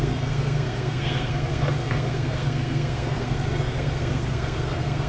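Washing machine running: a steady low hum.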